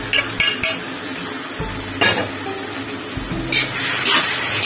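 Diced raw chicken breast sizzling in hot melted butter with garlic and onion in a metal wok, while a spatula scrapes and knocks against the pan, stirring it in. Several sharp knocks stand out over the frying hiss, the loudest a little over two seconds in.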